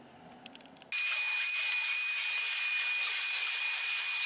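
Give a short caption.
A small electric appliance running.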